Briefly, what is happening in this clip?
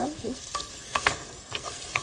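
Diced potatoes, onion and garlic sizzling in oil in a frying pan while a wooden spoon stirs them, with scattered clicks and scrapes of the spoon against the pan.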